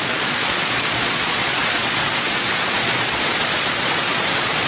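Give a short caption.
Steady rushing of water from a hill stream and its cascades, an even hiss that holds the same level throughout.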